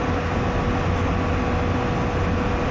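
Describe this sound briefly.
Car driving at a steady cruising speed, heard from inside the cabin: a constant low engine and tyre rumble with a steady whine running through it.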